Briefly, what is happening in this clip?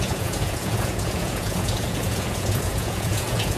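Pouring rain: a steady hiss thick with fine drop ticks, with a steady low hum underneath.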